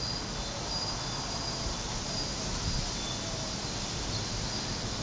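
Steady outdoor storm ambience: a low rush of wind with faint, short high-pitched chirps repeating every second or so.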